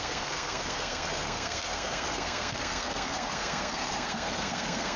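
Shallow stream water rushing and splashing steadily over a low line of stones.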